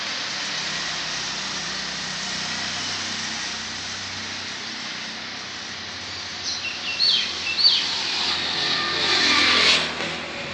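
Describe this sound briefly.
Street traffic noise.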